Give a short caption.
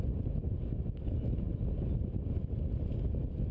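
Loud, continuous wind rush buffeting a helmet-mounted camera's microphone as a downhill mountain bike descends a dirt trail at speed, with scattered knocks and rattles from the bike over the rough ground.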